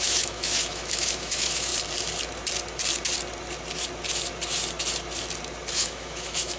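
Flat paintbrush dragging acrylic paint across deli paper in short repeated strokes, a few a second, thinning out after about halfway.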